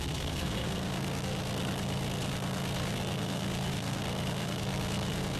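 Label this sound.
diesel engine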